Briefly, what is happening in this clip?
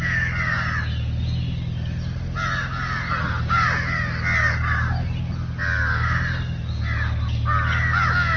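A flock of crows cawing continuously, many calls overlapping.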